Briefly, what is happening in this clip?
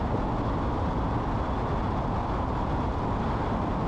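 Steady road noise of a car driving at a constant pace: tyre and engine noise without change, with a faint steady high tone above it.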